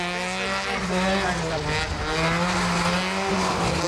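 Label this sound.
car engine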